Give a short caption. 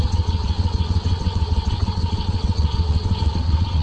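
Go-Devil mud boat motor running steadily, a loud low engine drone with a fast even beat.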